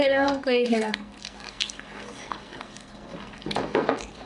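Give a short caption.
Fingers mixing and scooping rice on plates, with many small clicks and taps of plates on the table and eating sounds.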